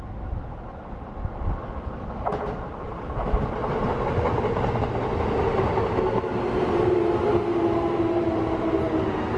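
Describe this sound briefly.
Keio Line electric commuter trains.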